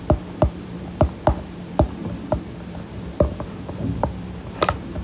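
Stylus tip tapping on a tablet's glass screen while handwriting: irregular light clicks, about one or two a second.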